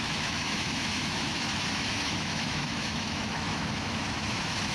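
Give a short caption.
New Holland CX8080 combine harvester running steadily: a heavy engine drone with a broad, even machinery noise over it.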